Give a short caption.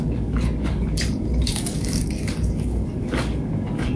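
Chewing and biting into a smash burger taco with a crisp fried tortilla shell, with many short crunches throughout.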